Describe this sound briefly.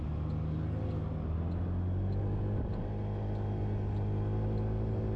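Motor scooter engine running while riding at city speed, over a steady rush of noise.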